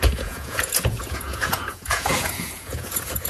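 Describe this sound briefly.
Light clicks and knocks of plastic RC car parts as the suspension and wheel assembly is pulled off the chassis and handled on the bench.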